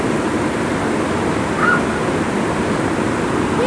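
Steady outdoor background noise in woodland. A brief chirp-like call comes about two seconds in, and a short gliding call comes near the end.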